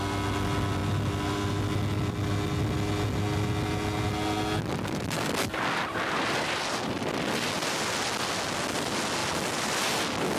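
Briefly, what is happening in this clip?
Motorcycle engine running at a steady pitch while riding.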